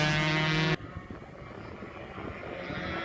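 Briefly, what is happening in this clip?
Several two-stroke 140cc racing motorcycles running hard, their engine notes overlapping and gliding up and down as they pass.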